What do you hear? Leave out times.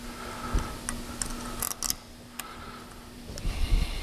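Light metallic clicks and handling noise as metal abutment clips are fitted by hand into a cast-iron brake caliper bracket held in a vise.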